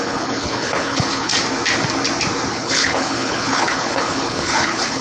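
Kitchen knife chopping ham against the counter: faint, irregular taps, one or two a second.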